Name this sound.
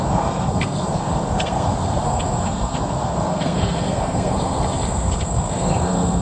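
fish splash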